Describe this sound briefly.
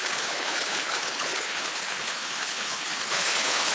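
Rushing water of a stream, a steady noise.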